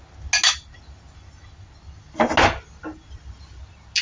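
Kitchen handling sounds as spoons and sauce containers are worked over a glass baking dish: a light clink about half a second in, then one louder, sharp knock a little past halfway, and a faint tick near the end.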